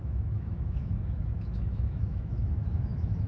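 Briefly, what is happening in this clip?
Trackside ambience: a steady low rumble with small birds chirping throughout.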